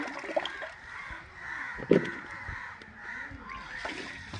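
Tap water running into an aluminium pot, with crows cawing several times over it; the loudest call comes a little over two seconds in.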